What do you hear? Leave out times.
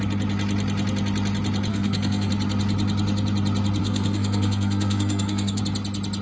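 Myford lathe running under power feed as a boring bit in the chuck takes a very fine cut.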